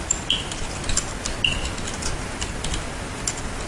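Typing on a computer keyboard: faint, irregular key clicks, two or three a second.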